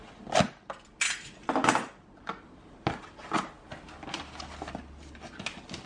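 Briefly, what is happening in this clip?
Cardboard shipping box being opened by hand: a box cutter slitting the packing tape.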